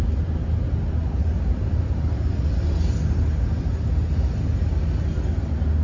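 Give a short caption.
Steady low road and engine rumble inside a moving car's cabin.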